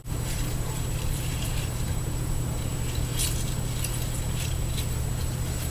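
A hamster's claws scrabbling and pattering in small, scattered scratches on a bathroom sink basin as it tries to climb the sides, over a steady low hum.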